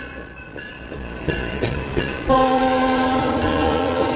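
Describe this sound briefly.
Coaster commuter train horn sounding a series of blasts at a grade crossing: a chord of several steady tones in repeated long blasts.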